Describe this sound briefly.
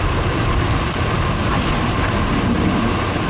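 Wind noise on the microphone.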